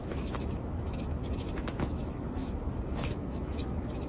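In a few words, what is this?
cat playing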